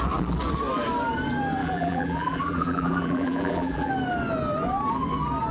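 Police car siren on wail, rising and falling slowly about every two and a half seconds, heard from inside the pursuing patrol car over its engine and road noise.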